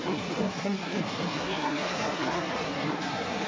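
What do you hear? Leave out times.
Southern Region Pacific steam locomotive working a train through the station.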